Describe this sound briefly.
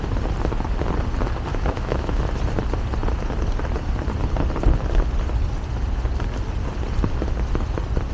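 Steady rain with many separate drops ticking close by, over a low rumble.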